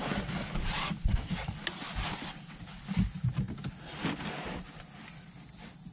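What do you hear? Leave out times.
Footsteps and scattered knocks and clunks of gear being handled, over a steady insect chorus.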